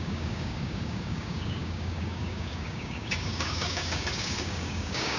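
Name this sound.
car traffic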